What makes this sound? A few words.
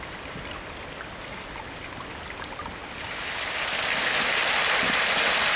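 stream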